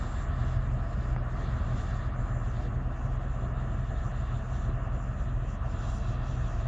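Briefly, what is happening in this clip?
Heavy diesel engines of a Lonking crawler excavator and a Volvo motor grader running steadily at work.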